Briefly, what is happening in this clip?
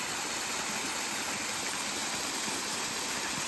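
Spring water gushing out at a spout, a steady rush of flowing water.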